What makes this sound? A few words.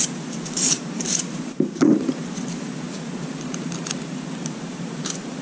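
nail file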